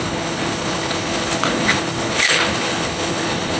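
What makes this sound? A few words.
scissors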